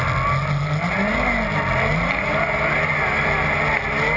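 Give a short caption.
Yamaha Nytro RTX SE snowmobile's three-cylinder four-stroke engine accelerating hard.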